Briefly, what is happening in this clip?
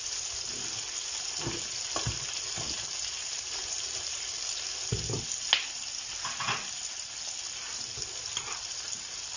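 Mushrooms sizzling in a frying pan with a steady hiss, wet with the juice they have given off. A wooden spatula scrapes and knocks against the pan now and then as they are stirred.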